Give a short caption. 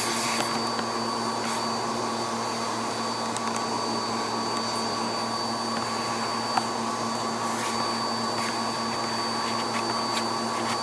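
Vacuum cleaner running steadily with a constant hum and high whine, its hose and crevice tool sucking out a dust canister.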